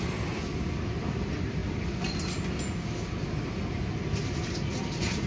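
Train running along the rails: a steady rumble of wheels on track, with a few faint high squeals in the middle.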